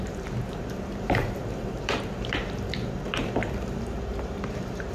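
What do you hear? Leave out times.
Plastic tongs and spoons knocking and clicking against a glass mixing bowl, with wet squishing as raw chicken pieces are dropped into and turned through a thick spice paste. The clicks come irregularly, over a steady low hum.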